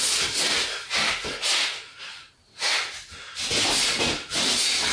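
A boxer's short, sharp exhalations while shadowboxing hooks with ducks, one breath-out with each punch. There are about six in quick succession, with a brief pause near the middle.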